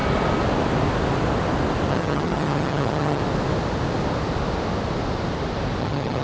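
Steady rushing noise with no rhythm or tone, fading slowly, while the ring of a chime dies away in the first half-second.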